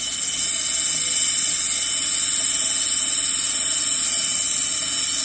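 Lapidary cabbing machine running, a plume agate cabochon on a dop stick held against its spinning wet grinding wheel: a steady motor hum under an even grinding hiss.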